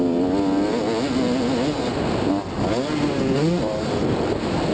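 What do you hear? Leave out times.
1998 Kawasaki KX250's two-stroke single-cylinder engine being ridden hard, heard from on the bike, its pitch rising and falling again and again as the throttle is opened and closed over the track.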